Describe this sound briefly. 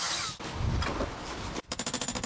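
Metalworking on a galvanized sheet-metal cross: a power grinder runs in several long stretches, its pitch wavering as it bears on the metal.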